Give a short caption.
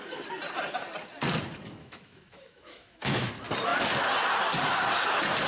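A wooden door slams shut.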